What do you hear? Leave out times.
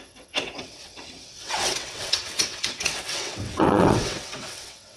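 Metal hand tools clinking and rattling as a socket extension bar is taken off a ratchet wrench and handled.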